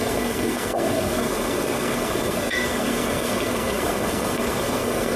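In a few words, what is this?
simmering pot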